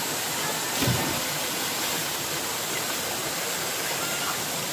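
Steady rush of river water through a rocky swimming hole, with one splash about a second in as a swimmer drops into the pool.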